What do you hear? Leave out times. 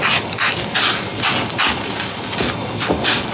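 Long wooden chopsticks stirring and separating soba noodles in a steel pot of hot water: irregular light clicks and taps.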